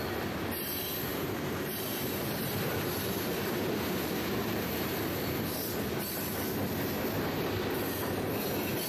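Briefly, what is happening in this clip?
Freight train cars rolling past at speed close by, a steady loud rush of steel wheels on rail. The noise dips briefly a few times as the gaps between cars go by.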